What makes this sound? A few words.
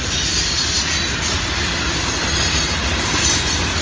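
freight train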